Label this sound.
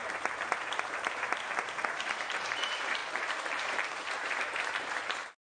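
applause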